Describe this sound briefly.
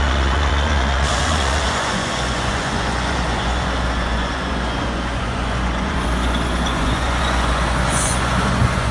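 Radio-controlled construction models running: a steady low machine hum that shifts pitch in steps.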